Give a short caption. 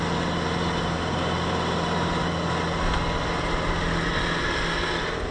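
Kubota DC-70 combine harvester's diesel engine running steadily as the machine travels on its tracks, a steady engine hum under broad mechanical noise.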